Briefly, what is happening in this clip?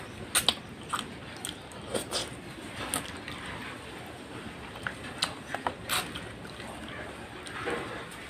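Close-up mouth sounds of a person eating fish curry and rice by hand.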